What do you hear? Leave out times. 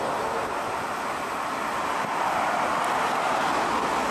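Road traffic noise: vehicles passing one after another.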